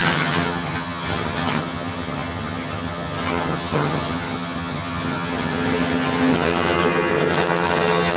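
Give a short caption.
Mack garbage truck with a Heil automated side-loader body working its stops.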